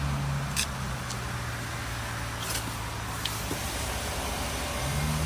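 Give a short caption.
A GMC Sierra 1500 Denali's V8 engine idling, heard at the tailpipe and from under the truck as a steady low drone.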